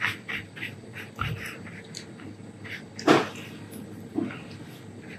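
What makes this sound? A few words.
paintbrush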